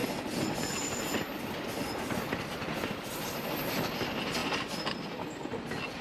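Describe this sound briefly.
Empty stake-sided freight wagons rolling past at close range.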